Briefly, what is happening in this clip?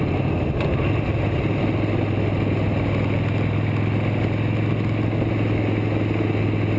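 Motorcycle engine running steadily at road speed, with wind and road rush on the microphone.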